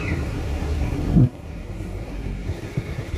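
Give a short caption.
Busy street ambience.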